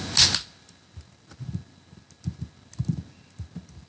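Computer keyboard and mouse clicks: one sharp click about half a second in, then faint, scattered clicks and taps while a file name is selected and copied.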